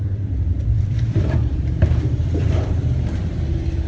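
Steady low rumble of road traffic from a busy highway, with a few faint knocks.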